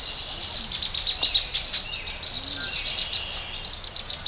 Pelee Shuttle Stop, Leamington, ON, Canada - At latitude 42
The object that can be seen at this location is a sign (approx. 150cm height) depicting the number 42, designating the geographical north latitude at which it is placed. Birds are a variety of warblers, thrushes, red-winged blackbirds, etc. returning on their Spring migration.
Zoom H6 w/ MS stereo mic head.
Ontario, Canada, 21 May 2022